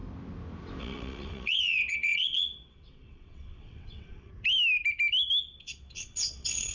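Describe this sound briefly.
Orange-headed thrush singing loudly in bursts: whistled notes that slide downward, mixed with rapid chattering clicks, with short pauses between phrases. A low hum runs underneath.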